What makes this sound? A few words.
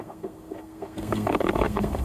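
hand tool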